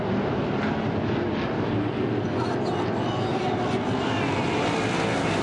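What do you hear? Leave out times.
A pack of IMCA dirt-track race cars with their engines running hard together, a continuous loud din. The pitch rises and falls as the cars get on and off the throttle around the oval.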